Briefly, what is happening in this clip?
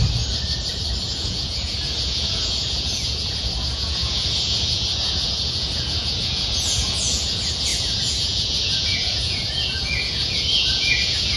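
Steady high-pitched drone of forest insects.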